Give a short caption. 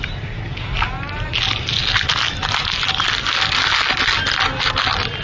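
A few short arched calls from birds.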